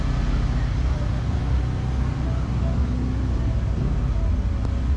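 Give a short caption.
Street traffic sound: a motor vehicle engine running steadily, with people talking in the background.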